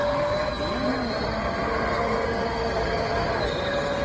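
Electric motor of a 1/10-scale RC pontoon boat whining steadily while the boat runs at speed, its pitch stepping down and up as the throttle changes, with a low rushing noise underneath.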